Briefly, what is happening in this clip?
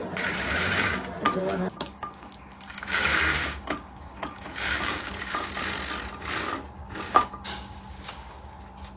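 Household handling noise.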